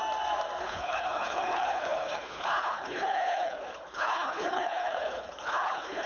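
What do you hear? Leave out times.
Concert crowd cheering and shouting to greet a newly introduced drummer.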